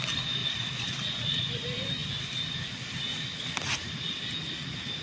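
Outdoor background of a steady, high-pitched insect drone over a low rumble, with a single sharp click about four seconds in.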